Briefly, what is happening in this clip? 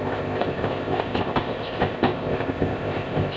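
New York City subway train of R46 cars rolling past on the open-air track, its steel wheels clacking over rail joints in irregular runs of sharp clicks.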